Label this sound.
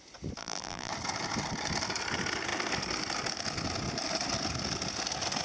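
wheels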